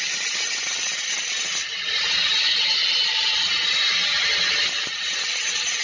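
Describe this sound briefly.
Angle grinder with a thin cut-off disc cutting into a metal part held in a vise: a continuous loud grinding hiss over the motor.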